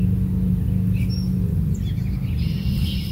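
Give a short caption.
Steady low hum of honeybees around an open hive, the pitch wavering now and then as bees fly close.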